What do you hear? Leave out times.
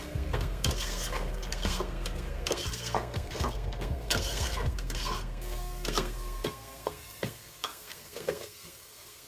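A long spoon stirring and scraping minced meat with tomatoes and spices in a steel pot, with the frying mixture sizzling.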